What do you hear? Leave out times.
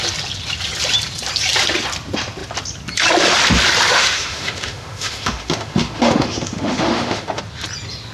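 Water sloshing and splashing as laundry is rinsed by hand in a plastic basin.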